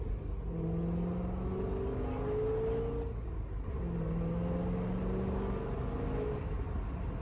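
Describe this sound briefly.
C6 Corvette's V8 engine pulling under load, heard from inside the cabin over road and wind noise.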